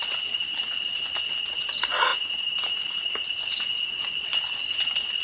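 Night insects trilling on one steady, unbroken high note, with faint scattered clicks over it.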